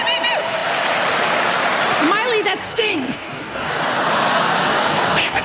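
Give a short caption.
Large audience laughing and applauding: a steady wash of clapping.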